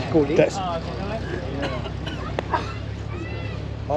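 Voices of people talking nearby over a steady low hum, with a single sharp click a little past halfway.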